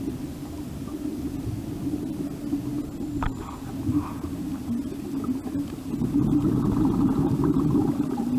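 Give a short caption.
Muffled underwater sound as picked up by a diver's camera: a steady low rumble.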